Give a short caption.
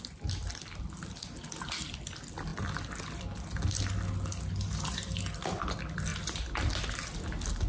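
Wet, glossy slime squished, folded and stretched by hand in a glass bowl: irregular sticky squelches and clicks.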